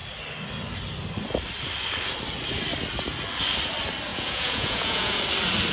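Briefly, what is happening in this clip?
Twin-turboprop airliner on landing approach passing low overhead.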